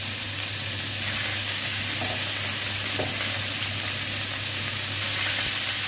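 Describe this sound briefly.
Chicken pieces sizzling steadily as they fry in hot oil in a pan, with a few sharp clicks of metal tongs as pieces are added and moved.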